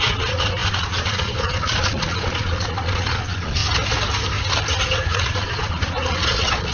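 Scissors snipping through folded paper in short, irregular cuts, with a sharper click about one and a half seconds in.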